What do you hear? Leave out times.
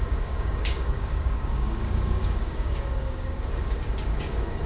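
Engine of the machine carrying the lifting forks running steadily under the lift, a deep even rumble.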